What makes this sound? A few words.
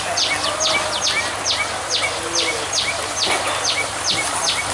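animal call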